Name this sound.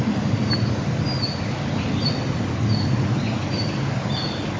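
bunting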